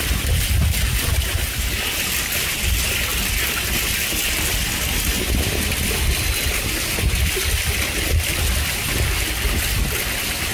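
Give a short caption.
Running water trickling and splashing in a steady watery hiss, with an uneven low rumble underneath.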